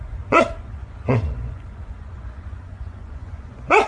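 Husky puppy giving short, sharp barks: one about half a second in, a weaker one a moment later, and another near the end.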